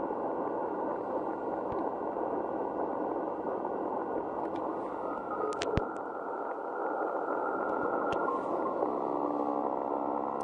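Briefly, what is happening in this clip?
Icom IC-7600 receiving 40 m band noise in CW mode: steady shortwave static heard through its narrow 1.2 kHz CW filter.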